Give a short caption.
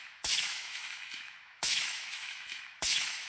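Suppressed 300 Blackout AR rifle firing subsonic rounds in slow, steady semi-automatic fire.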